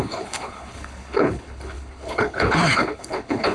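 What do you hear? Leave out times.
Irregular rubbing, scraping and knocking of metal parts on a VW Beetle front beam's trailing arm, as a part is worked and wiggled by hand. The part is binding and won't seat.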